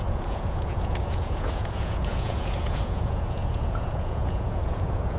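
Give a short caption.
Steady high-pitched drone of an insect chorus, over a constant low rumble.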